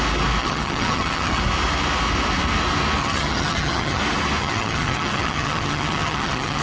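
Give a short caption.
Cartridge pen-style tattoo machine running with a steady hum as its needle works red ink into skin.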